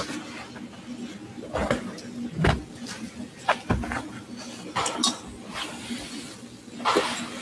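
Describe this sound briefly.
Scattered faint knocks, clicks and rustles of things being handled.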